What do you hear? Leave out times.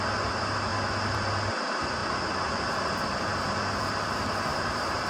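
Steady white-noise hiss, even and unchanging.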